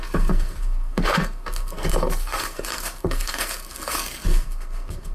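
Plastic shrink-wrap being torn and crumpled off a sealed box of trading cards, in irregular crackles, loudest about a second in.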